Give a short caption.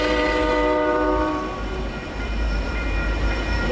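Locomotive multi-chime air horn sounding a series of long blasts for a grade crossing. Between the blasts comes a loud stretch of train rumble and rail clatter.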